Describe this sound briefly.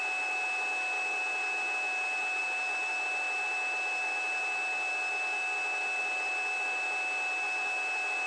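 Steady cabin noise of a small training helicopter in flight, heard through the headset intercom: a constant high whine over an even hiss.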